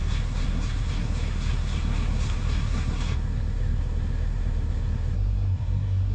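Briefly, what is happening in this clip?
Kubota KX057-4 mini excavator's diesel engine running steadily.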